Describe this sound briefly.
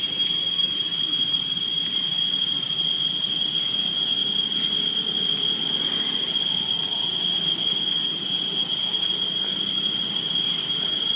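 Insects calling steadily: a continuous high-pitched drone that holds the same pitch throughout, over a faint low background noise.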